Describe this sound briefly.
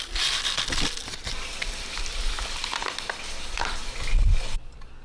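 Oatmeal being made in a ceramic bowl: a long stretch of pouring noise with small clicks as liquid goes over the oats.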